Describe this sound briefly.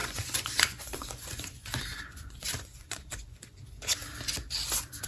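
Paper banknotes and envelopes being handled.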